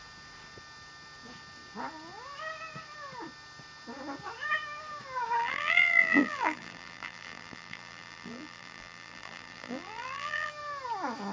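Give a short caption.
Calico cat meowing repeatedly.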